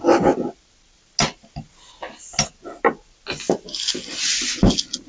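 Socket wrench working the flywheel nut of a Stihl MS250 chainsaw: scattered faint metal clicks and ticks as the socket is seated and turned, then one sharp crack near the end as the nut breaks loose.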